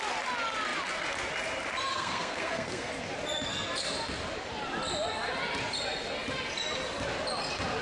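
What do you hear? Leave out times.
Live girls' basketball game in a reverberant gymnasium: the ball bouncing on the hardwood court and sneakers squeaking.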